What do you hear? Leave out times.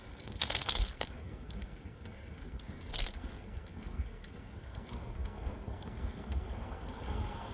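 Riding along a paved trail, most likely a bicycle: a steady low rumble of wind and tyre noise on the microphone.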